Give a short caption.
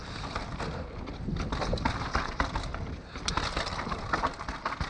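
Mountain bike riding down a dirt trail: tyres grinding over the ground and the bike rattling, with frequent sharp knocks as it hits bumps.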